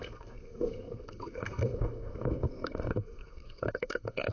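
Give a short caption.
Sea water heard through a camera held underwater: muffled sloshing and gurgling with irregular low bumps and knocks as the swimmer moves, over a faint steady hum.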